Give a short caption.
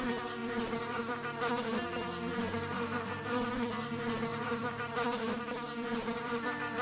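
A flying insect buzzing.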